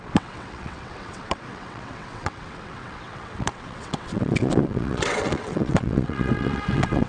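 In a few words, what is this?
basketball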